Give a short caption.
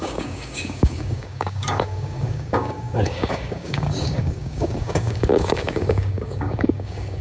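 Scattered clicks and knocks of a metal beam scale being set down and loaded with cuts of pork.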